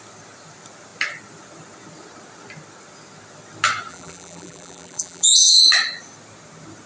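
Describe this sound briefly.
A spoon clinking against dishes while pickle is stirred in a bowl.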